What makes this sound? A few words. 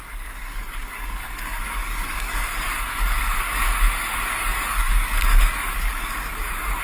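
wind noise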